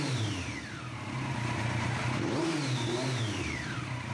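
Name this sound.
motorcycle engine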